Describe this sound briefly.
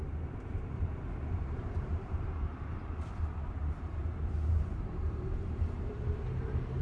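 Inside the cabin of a Jaguar I-PACE electric car pulling away and gathering speed.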